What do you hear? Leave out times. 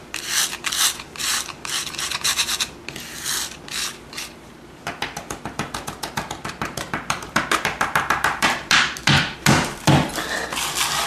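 A plastic card scraping crushed potato chip crumbs across a wooden tabletop, in quick runs of short back-and-forth strokes with brief pauses between runs.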